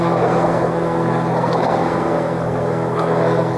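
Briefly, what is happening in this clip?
Lake water lapping against a beached fishing boat and the boat ramp, with wind on the microphone.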